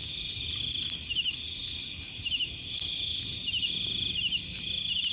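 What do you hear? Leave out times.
Night insects.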